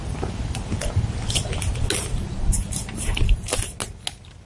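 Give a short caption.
Dry pine needles and twigs crackling as a small fire catches: faint irregular pops.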